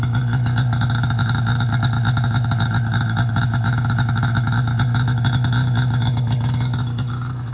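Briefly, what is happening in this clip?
2002 Arctic Cat ZR500 snowmobile's two-stroke engine running steadily just after a cold start, through an aftermarket exhaust can.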